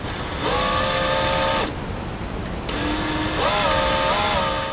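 Cordless drill/driver driving screws into a stormtrooper helmet's plastic ear cap, whining in two runs; the second starts slow and low, rises in pitch and wavers, as the nearly flat battery struggles, then cuts off suddenly.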